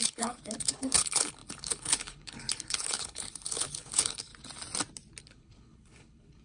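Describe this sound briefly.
Foil wrapper of a Topps baseball card pack being crinkled and torn open by hand.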